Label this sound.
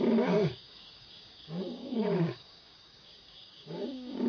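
lion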